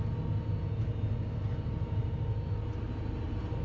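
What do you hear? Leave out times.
Fendt 724 Vario tractor's six-cylinder diesel engine running steadily under load while pulling a plough through hard, compacted soil, heard from inside the cab.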